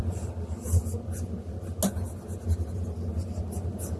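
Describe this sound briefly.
Felt-nib stylus scratching across the screen of a Huion Kamvas Pro 19 pen display during drawing strokes: a soft, scratchy hiss broken by many light taps as the nib meets the glass.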